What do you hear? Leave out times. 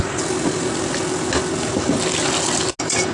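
A wooden spatula scraping and knocking against a metal kadhai while thick masala is stirred and cooked, with scattered clatters of pots and pans and some sizzling.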